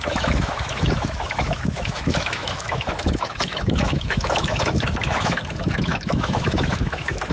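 Water lapping and trickling against the wooden hull of a small sailboat under way, with irregular small splashes and slaps along the planking.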